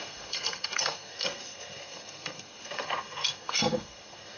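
Light metallic clicks and clinks of hand tools on a Honda D17A crankshaft pulley bolt: the socket, bar and pulley-holding tool being worked off the freshly loosened bolt. About eight irregular clicks, one a little heavier about three and a half seconds in.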